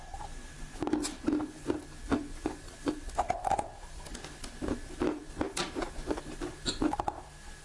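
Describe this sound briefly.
Close-miked crunching and chewing of a chunk of dry yellow clay, a dense run of crackling crunches as it is bitten and ground between the teeth.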